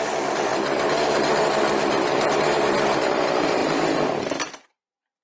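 Poulan two-stroke chainsaw engine running steadily on the bench during carburetor adjustment, then dying out just before the end. The idle is set too low and the carburetor is still out of adjustment.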